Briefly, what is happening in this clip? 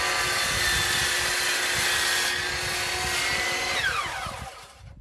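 Hercules 12-inch miter saw.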